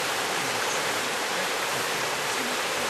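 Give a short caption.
River water running steadily over and around fallen logs, an even rushing noise.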